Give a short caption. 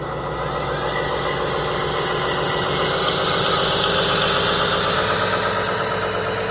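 Engine sound of 1/10-scale radio-controlled trucks running.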